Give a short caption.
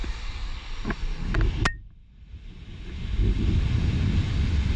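Longboard's urethane wheels rolling fast over asphalt, with wind rushing over the microphone.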